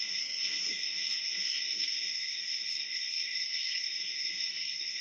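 Crickets chirping in a steady, unbroken chorus.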